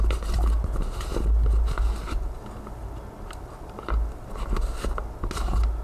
Sound effects > Objects / House appliances
FOLYProp-Blue Snowball Microphone Camelbak Magnetic Quick Stow Cap, Opens, Closes Nicholas Judy TDC
A Camelbak magnetic quick stow cap opens and closes.